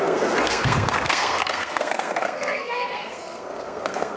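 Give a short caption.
Skateboard wheels rolling on a smooth concrete floor, a steady rumble broken several times by the thuds and clacks of tricks and landings.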